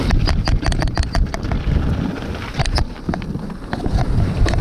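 Downhill mountain bike clattering over a rocky trail: a quick run of sharp knocks from the wheels, chain and frame, with more knocks around three seconds in and near the end. A low rumble of wind on the microphone runs under it.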